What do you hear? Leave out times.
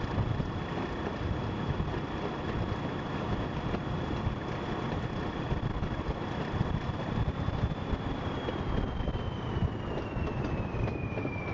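British Rail Class 14 diesel-hydraulic locomotive running with a train, heard from an open coach window just behind it: a dense, steady mix of engine, wheels on rail and rushing air.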